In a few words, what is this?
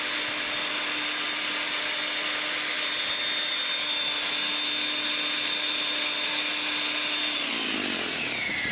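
snow blower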